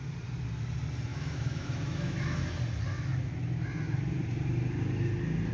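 Steady low rumble of a motor vehicle's engine running.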